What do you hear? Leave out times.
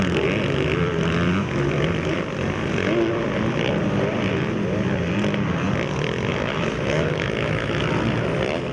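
Motocross dirt bike engines revving hard, their pitch rising and falling constantly as several bikes race over the jumps.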